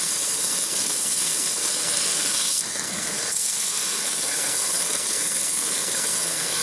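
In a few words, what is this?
belt grinder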